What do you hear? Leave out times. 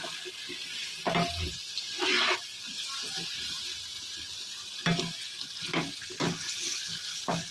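A spatula stirring and scraping potato chunks through thick onion-tomato masala in a nonstick wok, in irregular strokes and knocks against the pan, over a light sizzle of frying.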